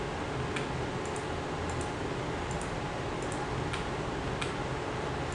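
Sparse, irregular clicks from a computer's keys or mouse, about one a second, over a steady low room hum.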